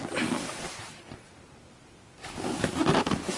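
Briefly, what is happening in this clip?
Cardboard box and packing being handled by hand: cardboard flaps scraping and knocking, and plastic wrap crinkling, in irregular bursts.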